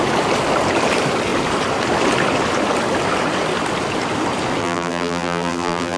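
Shallow river water rushing steadily over rocks close to the microphone.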